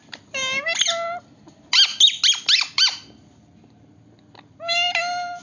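Ringneck parakeets calling: a rising, drawn-out squawk, then a quick run of about six short chirping notes, and another drawn-out call near the end.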